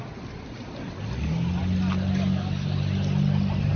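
A motor vehicle's engine running close by. A low, steady hum comes up about half a second in and holds.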